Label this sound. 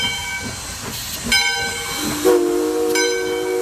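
steam whistle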